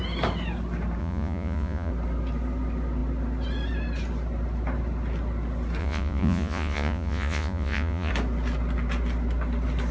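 A cat meowing twice, briefly, about half a second in and again about four seconds in, over a steady low hum. From about six seconds on there are scattered rustles and taps from packing paper and a cardboard box.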